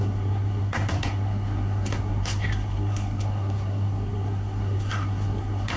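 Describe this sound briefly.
Eggs being cracked and handled over a small ceramic bowl: scattered sharp taps and clicks of shell and bowl.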